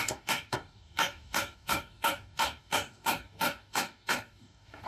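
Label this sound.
hand saw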